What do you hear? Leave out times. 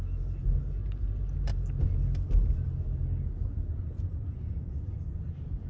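Steady low road and engine rumble heard inside a moving car's cabin.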